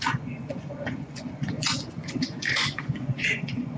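Hands handling a trading-card pack wrapper, making short crinkling, rustling sounds about four times.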